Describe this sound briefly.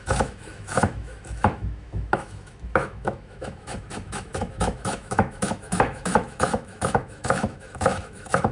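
Chef's knife slicing an onion on a wooden cutting board.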